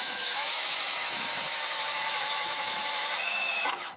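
Cordless drill running steadily against a pickup's chrome front bumper, its motor whining. It stops just before the end, then gives one short burst.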